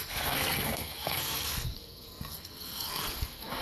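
Cornered mountain lion hissing defensively, in two long breathy hisses with a short pause between.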